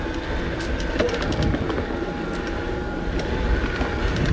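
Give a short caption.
Bicycle ridden along a sandy dirt trail, heard from a camera mounted on the rider or bike: a steady low rumble from the tyres and ground, with frequent sharp rattles and clicks as it goes over bumps, and a faint steady hum underneath.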